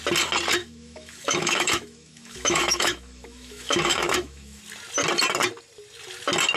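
Hand pump being worked by its lever: a short scraping clank on each stroke, about six strokes, roughly one a second.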